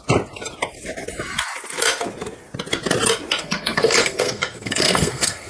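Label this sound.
tire iron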